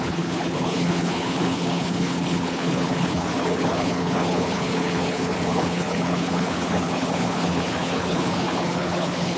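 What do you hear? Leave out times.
Cessna 172SP's four-cylinder Lycoming IO-360 engine and propeller running steadily in flight, heard from inside the cabin as a loud, even drone that holds one pitch throughout.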